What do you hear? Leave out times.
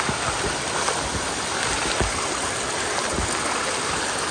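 Steady rush of a mountain stream.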